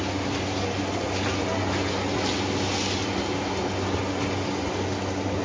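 Steady low machine hum with an even hiss over it, the constant background noise of a working kitchen, with a few faint clicks.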